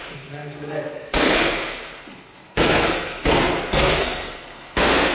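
Gloved left hooks landing on a hanging leather heavy bag: five heavy smacks, the third and fourth in quick succession, each trailing off over about a second.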